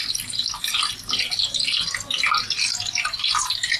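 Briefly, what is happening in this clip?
Crab pieces frying in a wok of hot oil: a dense, steady crackling sizzle as the wire basket is lifted and shaken.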